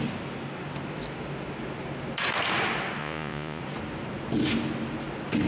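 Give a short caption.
Metal-on-metal knocks from a lathe carriage being dismantled with a hex key.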